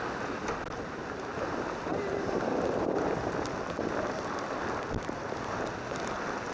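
Steady rushing noise of a bicycle ridden through rain on a wet street, with scattered sharp taps of raindrops striking the camera.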